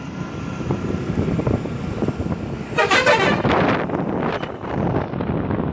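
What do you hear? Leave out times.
Wind buffeting the microphone over the running of a vehicle moving along a road.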